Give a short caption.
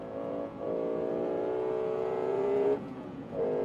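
Lexus LFA's 4.8-litre V10 heard from inside the cabin, carried in through the car's tuned intake sound channels. There are a few short throttle blips.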